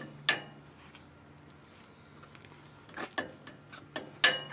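Pliers working a steel cotter pin against the spindle-nut retainer cap on a truck's front hub, bending the pin's legs over: sharp metal clicks, two near the start and a quick run of about six in the last two seconds.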